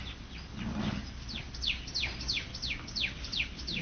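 A bird singing faintly: a quick series of about nine descending whistled notes, about three a second, starting about one and a half seconds in after a few fainter notes.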